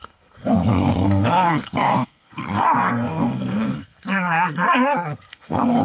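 Kangal shepherd puppies growling while play-fighting, in repeated wavering bouts about a second long with short pauses between.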